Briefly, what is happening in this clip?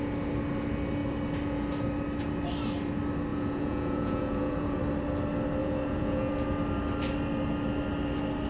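Interior ride noise of a moving Alstom Coradia Continental electric multiple unit (DB class 1440): a steady rumble with a constant hum.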